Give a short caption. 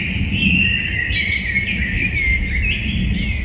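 Several songbirds singing and calling at once, short chirps and trills overlapping without a break, over a low steady rumble of outdoor background noise.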